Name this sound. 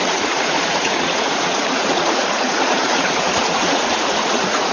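stream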